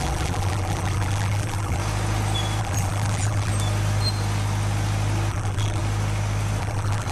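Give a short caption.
Compact track loader's diesel engine running steadily while it slowly pulls a rope to pre-tension the pull line in a leaning oak.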